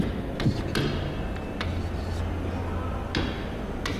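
Chalk tapping and scraping on a chalkboard while an equation is written: a few scattered sharp taps, strongest about a second in and again past the three-second mark, over faint room hum.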